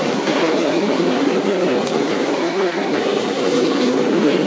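Ocean surf washing up the beach around the angler: a steady rushing noise of breaking waves and foam, swelling slightly near the end.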